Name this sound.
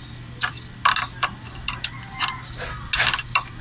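wrench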